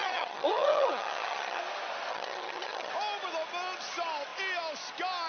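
Wrestling TV broadcast audio: excited commentary voices over a steady arena crowd din, with one loud, drawn-out shout rising and falling in pitch about half a second in.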